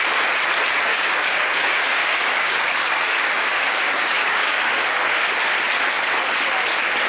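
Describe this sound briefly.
Audience applauding, even and steady.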